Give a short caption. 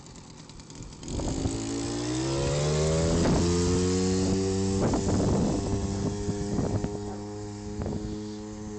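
Small engine of a kids' mini quad bike running steadily.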